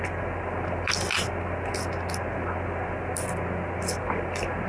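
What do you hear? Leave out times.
Cooked crab shell cracking and clicking as it is pulled apart by hand, with chewing of the crab meat.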